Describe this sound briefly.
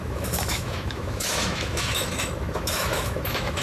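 Kitchen knife tapping and scraping on a ceramic plate while a cooked egg omelette is chopped into strips: many irregular clicks and scrapes of the blade against the plate.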